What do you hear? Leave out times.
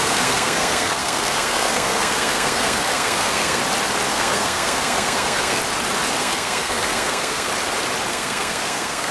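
Snowmelt mountain stream running over rocks.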